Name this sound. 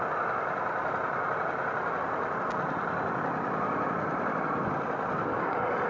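motorcycle engine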